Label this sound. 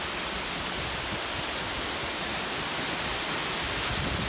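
noise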